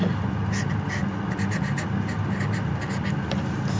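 Marker pen drawing on paper in a run of short scratchy strokes, over a low steady hum.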